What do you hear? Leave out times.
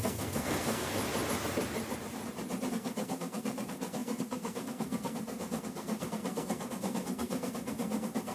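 Metre-gauge Harz steam train running, heard from the coach right behind the locomotive: a steady rumble with wheels clicking over the rail joints.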